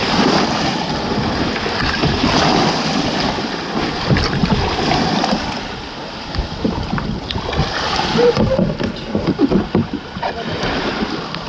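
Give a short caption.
Small waves lapping and slapping against a plastic sit-on-top kayak's hull, with wind on the microphone.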